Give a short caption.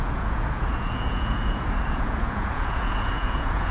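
Low steady rumble under a soft hiss.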